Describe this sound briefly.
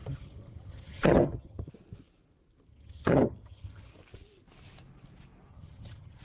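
Minced lamb being kneaded by hand in a metal bowl: soft wet squishing.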